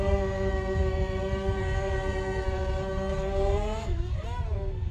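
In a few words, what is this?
RC plane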